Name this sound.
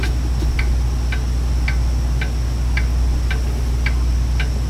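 ticking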